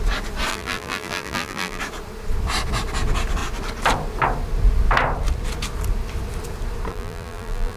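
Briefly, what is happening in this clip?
Honeybees buzzing around an opened hive: a steady hum that holds one pitch.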